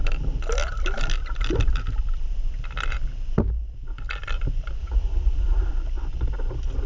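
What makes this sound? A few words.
underwater camera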